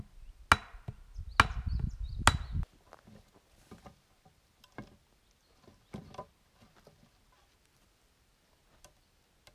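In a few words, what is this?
wood impacts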